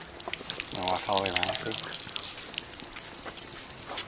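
Water pouring and splashing from the spout of a borehole hand pump onto a concrete apron as its handle is worked.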